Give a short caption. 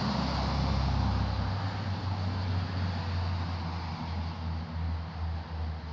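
Motor vehicle traffic passing on a road.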